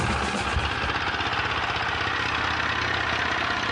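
An engine running steadily, with a fast, even pulse.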